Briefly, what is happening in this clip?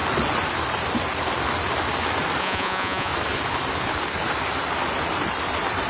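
Heavy rain falling in a steady, even hiss.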